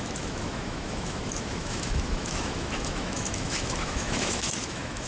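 Siberian husky's paws crunching and scuffing in packed snow as she pounces and dashes about: irregular quick steps that start about one and a half seconds in and are busiest a little past the middle.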